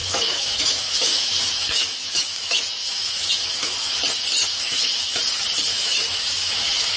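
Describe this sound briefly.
Chopped onions and green chillies frying in hot oil in a stainless steel pan.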